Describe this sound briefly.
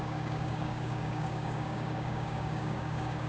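Steady low machine hum with a few fixed tones, and over it faint, irregular scratchy ticks of a wire whisk stirring a dry powder mix in a plastic tub.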